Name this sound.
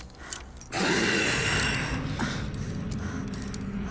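gasping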